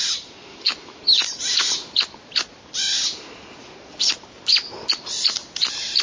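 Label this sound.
animal calls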